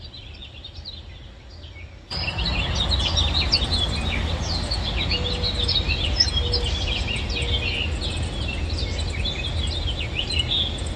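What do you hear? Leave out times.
Outdoor ambience of many small birds chirping continuously, short high chirps overlapping one another, over a low steady rumble.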